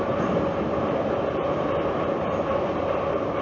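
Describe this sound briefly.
Tbilisi metro train running steadily between stations, heard from inside the carriage: a constant rumble of wheels on rail with a steady whine running through it.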